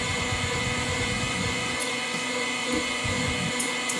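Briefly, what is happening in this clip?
Hydraulic guillotine running with a steady, high-pitched motor-and-pump whine as its blade cuts down through a D-cell battery.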